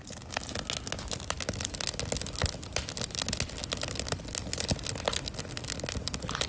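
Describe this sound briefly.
Wood fire in a portable metal fire pit crackling, with a dense run of irregular sharp pops, a few of them much louder than the rest.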